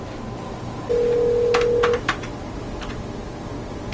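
Telephone ringback tone heard through the handset: one steady, single-pitched ring of about a second, starting about a second in, while the call waits to be answered.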